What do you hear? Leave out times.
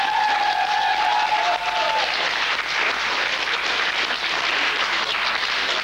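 Studio audience applauding, a dense, continuous clapping.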